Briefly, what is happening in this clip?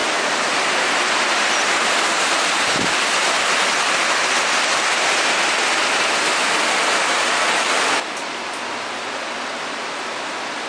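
Rushing water, a steady hiss that grows a little louder.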